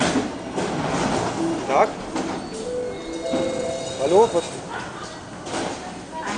koeln airport, security check - examination
security check and deep inspection.
Cologne/Bonn Airport, Cologne, Germany, June 2010